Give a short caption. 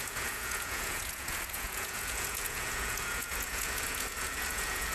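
Heavy rain pouring onto a flooded street, a steady dense hiss full of fine drop hits on standing water.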